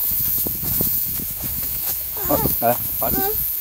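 Footsteps on a dirt trail with leaf litter, soft irregular thuds, then a person's voice briefly about two and a half seconds in.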